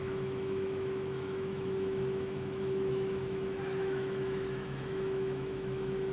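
BKN-S82 commercial soft ice cream machine running while it dispenses soft serve continuously, a steady even hum with one strong mid-pitched tone over lower ones. The sound is from its compressors and beater motors at work.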